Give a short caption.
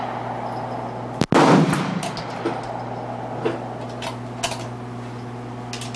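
Two shots from a 9mm handgun.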